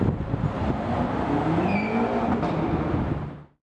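BMW M5 CS's twin-turbo V8 accelerating away, its engine note rising in pitch under load. The sound cuts off abruptly near the end.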